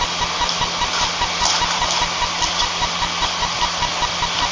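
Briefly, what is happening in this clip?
A steady electrical hum and buzz with a pulsing low drone, and a few faint clicks.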